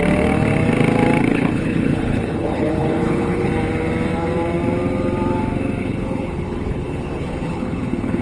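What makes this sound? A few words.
motorcycle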